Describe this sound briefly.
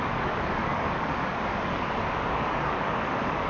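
Steady city road traffic: an unbroken wash of passing cars and engines on a busy street.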